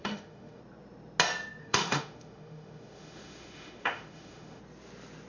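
About five sharp knocks and clinks of kitchenware being handled and set down, the loudest about a second in with a brief ring, and two more in quick succession just after.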